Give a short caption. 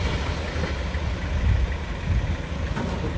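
Toyota Hilux SR5's 2.8 diesel engine pulling the pickup over loose dirt slopes, working harder as it goes.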